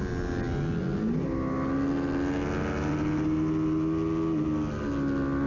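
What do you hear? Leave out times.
Kawasaki Ninja 400 parallel-twin race engine heard onboard at high revs, its pitch held steady through long stretches.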